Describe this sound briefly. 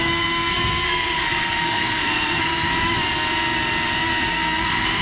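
FPV quadcopter's electric motors and propellers whining steadily as it flies, heard from the camera mounted on the craft, the pitch wavering slightly as the throttle shifts.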